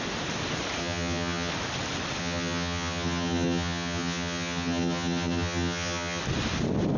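Steady rain falling in a thunderstorm. A few faint low rumbles sit over it, and a brief louder rumble comes near the end.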